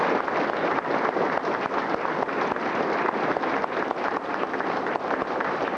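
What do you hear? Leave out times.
Audience applauding: many hands clapping together, steady and sustained.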